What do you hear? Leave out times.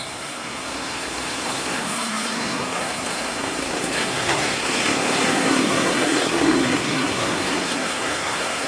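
Heavy Hino 500 diesel trucks crossing a railway level crossing at low speed, engines running and rising and falling in pitch as they pull through, over steady road traffic.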